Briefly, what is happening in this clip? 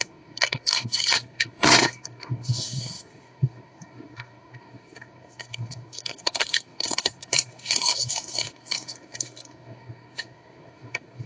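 Trading card pack wrapper being torn open and crinkled by gloved hands, with the cards handled.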